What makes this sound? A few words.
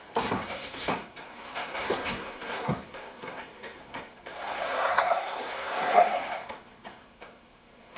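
track saw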